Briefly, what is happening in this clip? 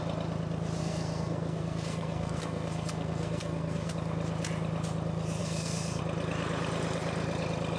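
John Deere 820's three-cylinder diesel engine running steadily.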